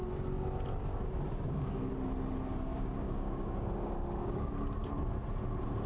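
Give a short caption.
Maserati GranTurismo's 4.3-litre V8 heard from inside the cabin, driven hard on track: the engine revs up through the gears, its pitch rising and dropping several times with gear changes and lifts off the throttle.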